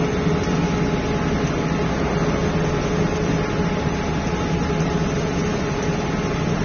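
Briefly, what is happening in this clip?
Steady industrial din inside a steel ship's hold: a constant low hum and a higher steady tone under a broad hiss, from machinery running while arc welding goes on.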